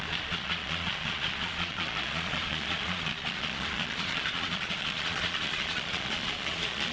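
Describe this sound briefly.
Victorian Railways R class Hudson steam locomotives double-heading a passenger train past at speed, with steady exhaust and the clatter of wheels on rail.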